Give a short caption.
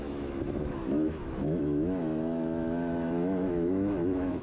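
Enduro dirt bike engine being ridden hard, revving up and down over and over as the throttle is worked.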